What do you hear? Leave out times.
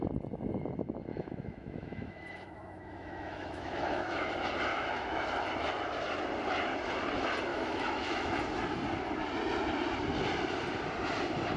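Jet engines of a Bombardier CRJ regional jet during its landing rollout: a steady roar with a thin whine that falls slightly in pitch.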